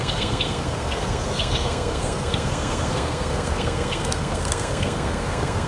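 Great tit pecking seeds out of a dried sunflower head: quick, irregular high taps in small clusters over a steady low rumble, with a faint thin bird call about two to three seconds in.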